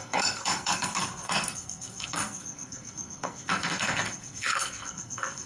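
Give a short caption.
Ice clinking and rattling in a metal cocktail shaker tin as a shaken, creamy drink is poured from it into a tall glass.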